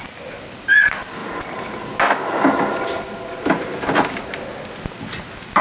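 A budgie's beak striking a hard plastic toy ball in a series of short, sharp knocks and rattles, about six in all. The loudest, about a second in, carries a brief high tone.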